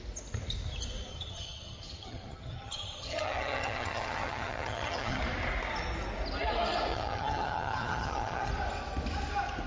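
Basketball game in a large gym: the ball bouncing on the wooden court amid players' and spectators' shouting voices, which swell and grow louder about three seconds in.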